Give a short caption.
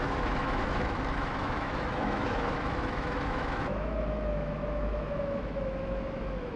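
Steady industrial running noise of a tilting rotary dross furnace, with a forklift's engine running beside it while molten aluminium is tapped, and a constant hum underneath.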